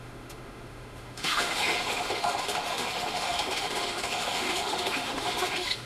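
Used dishwater poured from a collapsible bucket into a plastic tub already holding soapy water: a steady splashing pour that starts about a second in and stops shortly before the end.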